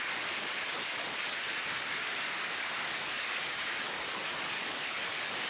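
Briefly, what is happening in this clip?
Wind rushing over the microphone of a moving motorcycle, a loud steady noise that buries any engine note.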